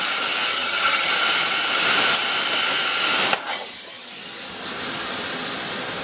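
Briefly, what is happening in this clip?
Welding on a steel axle housing: a sizzling hiss with short crackling bursts.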